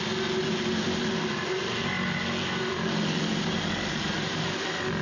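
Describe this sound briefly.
Corded reciprocating saw cutting through pallet-wood 2x4s.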